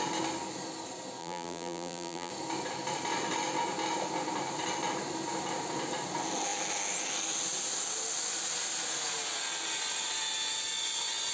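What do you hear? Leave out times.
A home-made electric-motor-driven spindle starts up, turning a steel pipe offcut held in a lathe chuck.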